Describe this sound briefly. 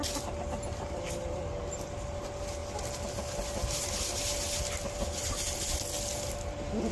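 Hens dust bathing in dry dirt: a few soft, low clucks and faint scuffs over a steady background rumble and a constant hum.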